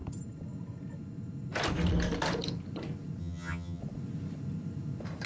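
A door being opened, with one loud thunk about one and a half seconds in, over low room hum and a few light knocks.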